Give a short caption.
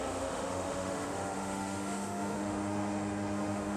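Tractor engine driving a forage chopper at steady working speed, its pitch sagging and recovering again and again as armfuls of napier grass are fed in and chopped, with a hiss from the chopper over it.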